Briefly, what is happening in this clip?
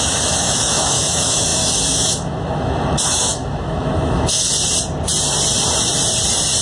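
Iwata Supernova spray gun spraying two-component clearcoat.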